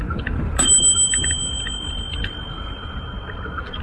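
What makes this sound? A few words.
e-bike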